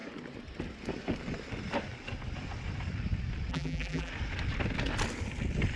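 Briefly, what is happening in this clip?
Giant Trance mountain bike descending a rough downhill trail: the tyres rumble steadily over dirt and stones while the bike rattles with frequent sharp knocks.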